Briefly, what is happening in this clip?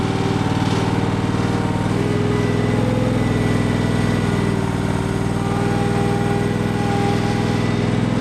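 Engine of an Ingersoll 7020L garden tractor running steadily as the tractor is driven.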